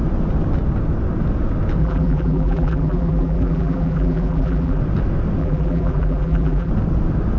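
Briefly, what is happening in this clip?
Car driving on the highway: a steady, unbroken low rumble of road and engine noise.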